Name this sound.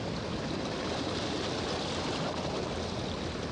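waves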